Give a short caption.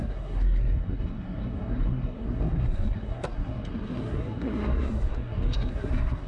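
Toyota Tacoma pickup crawling slowly over slickrock: a steady low engine and drivetrain rumble, with scattered clicks and knocks throughout.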